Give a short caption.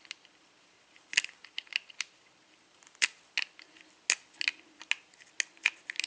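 Small metal tool clicking and scraping against a lock cylinder's plug and retaining clip as the clip is worked off, in scattered sharp ticks.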